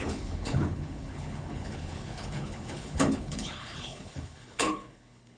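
Hydraulic elevator's car doors sliding open, a rumbling noise lasting a few seconds, with a few sharp knocks, the loudest about three and four and a half seconds in.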